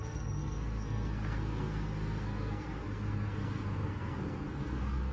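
Steady low rumble of motor traffic, with a couple of faint clicks.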